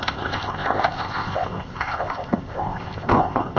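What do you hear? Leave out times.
Water splashing and sloshing around a small boat in three bursts, with a few sharp knocks.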